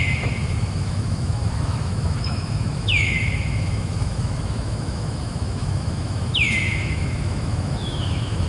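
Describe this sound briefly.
A bird calling.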